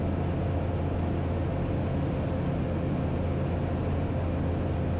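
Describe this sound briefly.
Aeroprakt A-22 Foxbat light aircraft's engine and propeller droning steadily in cruise flight, heard inside the cockpit with rushing air noise.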